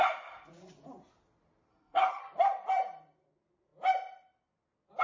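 Small curly-coated dog barking six times: one bark, a quick run of three, then two more singly, aimed at its own reflection in a mirror as it play-bows.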